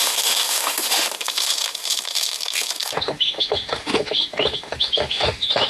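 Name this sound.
baby chicks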